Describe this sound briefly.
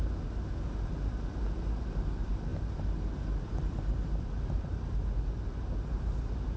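A car driving at steady speed, heard from inside the cabin: an even, low rumble of the engine and the road.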